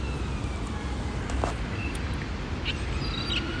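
Outdoor background: a steady low rumble, with faint tones gliding up and down in pitch and a few faint clicks.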